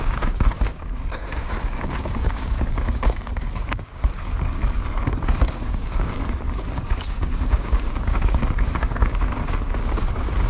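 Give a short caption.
Mountain bike riding fast down a dirt forest trail, heard from a bike-mounted camera: tyres running over dirt and leaves with constant rattling and knocking of the bike over bumps, under a steady rumble of wind noise.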